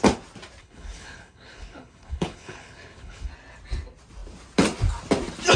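Padded boxing gloves thudding as two kids spar, with short sharp hits spread out and several in quick succession near the end. Breathing is heard between the hits.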